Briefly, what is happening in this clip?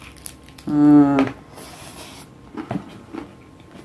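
Biting into and chewing a crispy baked-cheese taco shell.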